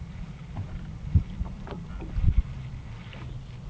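Wind buffeting the microphone on an open boat on the lake: a steady low rumble with a few short low thumps.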